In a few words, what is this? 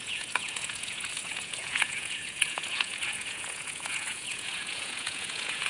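frying food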